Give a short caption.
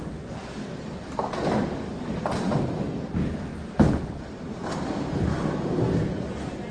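Bowling alley: bowling balls rolling down the lanes and pins being knocked down, with several sharp knocks and crashes.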